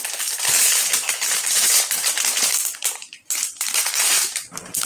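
Crinkling of a plastic-film Hot Wheels Mystery Models blind bag being handled and squeezed in the hands, with a brief lull a little past halfway.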